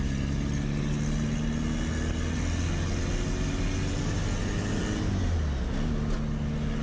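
Turbocharged VW Gol's engine heard from inside the cabin, pulling in gear with its pitch rising slowly. About five seconds in, the pitch drops sharply, then holds steady.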